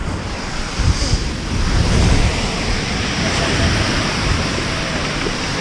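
Small, knee-high surf breaking and washing up the beach in a steady wash, with wind buffeting the microphone in uneven low rumbles.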